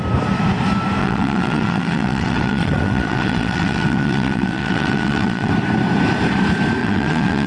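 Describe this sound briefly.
A jet truck's jet engine runs at high power, blasting a car with its exhaust. It makes a loud, steady rush of noise, with a turbine whine that slowly climbs in pitch.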